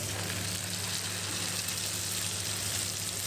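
Sandworm pancakes (chả rươi) frying in hot oil in a pan, a steady sizzle with a low hum underneath.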